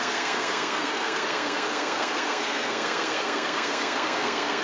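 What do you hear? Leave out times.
NASCAR stock cars running laps around the track, a loud, steady engine roar from the field with no single car standing out.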